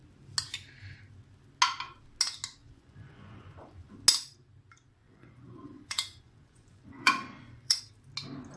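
A metal spoon clinking against plates and a glass baking dish while scooping and placing jelly cubes: about ten sharp, separate taps, the loudest a little past the middle.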